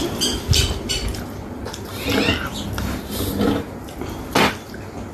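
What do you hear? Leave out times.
A person chewing and eating rice with curry by hand, with small wet mouth sounds and clicks.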